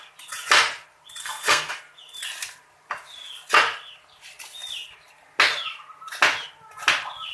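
Kitchen knife slicing bitter gourd on a plastic cutting board, the blade striking the board in sharp chops about once a second, with a short pause around four and a half seconds in.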